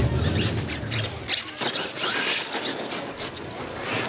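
Radio-controlled scale monster truck running on loose gravel: its motor whining in short throttle pulses while the tyres scatter gravel, with quick clicks and rattles. A low hum stops about half a second in.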